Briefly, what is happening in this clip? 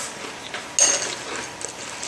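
A man chewing a mouthful of oat-ring breakfast cereal in soy milk.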